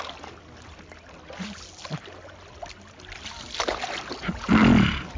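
Water splashing and trickling in short irregular bursts, with one loud, close splash about four and a half seconds in.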